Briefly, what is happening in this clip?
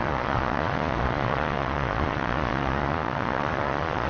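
Jet engine noise from a four-engined Boeing 747-400F climbing away after takeoff: a steady rushing roar with a low rumble beneath it.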